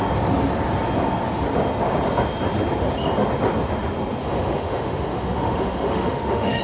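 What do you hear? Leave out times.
Kawasaki C151 metro train running, heard from inside the car: a steady rumble of wheels on rail with a constant whine.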